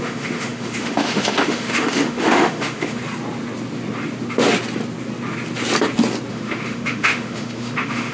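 A dog scrambling after a laser dot on carpet: irregular thumps and scuffs of its paws as it pounces and turns.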